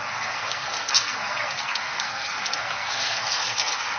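Pot of water at a boil, a steady fine bubbling hiss, with a few light clicks as dry spaghetti is pushed down into it.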